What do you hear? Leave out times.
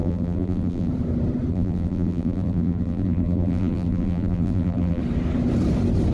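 Interior of a London Underground S7 Stock train running between stations: a steady rumble of the wheels on the track with a constant low hum.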